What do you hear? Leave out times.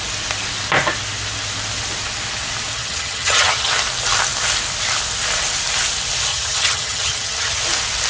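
Ground beef and onions sizzling steadily in a frying pan.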